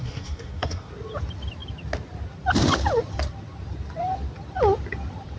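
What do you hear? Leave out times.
Grey francolin giving faint, short calls that slide down in pitch, a few times, with one short rising note.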